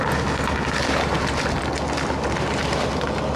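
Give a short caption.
Mitsubishi i-MiEV electric car creeping forward at walking pace, its tyres crackling and popping over dry fallen leaves and grit. No motor whine can be picked out.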